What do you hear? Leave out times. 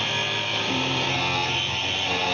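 Handheld power tool running steadily as it cuts into the boat's rotten engine cradle, its pitch shifting a couple of times as it bites.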